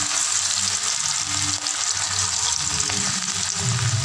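Small pieces of flour-coated marinated chicken sizzling steadily as they shallow-fry in hot oil in a pan.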